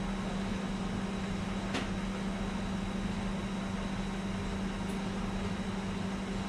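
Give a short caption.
Steady hum of laboratory machinery, a constant low tone with a faint high whine above it.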